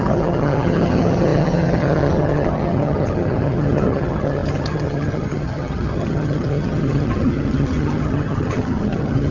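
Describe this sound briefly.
Street ambience heard while walking along a narrow shopping street.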